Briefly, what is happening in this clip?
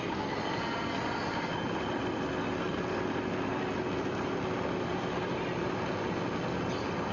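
Clay pug mill (extruder) running steadily as it pushes out a column of clay: a constant machine noise with a faint, regular high ticking.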